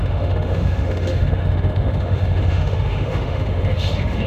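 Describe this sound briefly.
Steady low engine rumble over a continuous wash of wind and water noise, with a few faint clicks.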